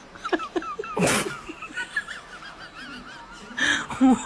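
Birds chirping and warbling in the background, broken twice by short, sharp, breathy huffs, about half a second in and again about three and a half seconds in.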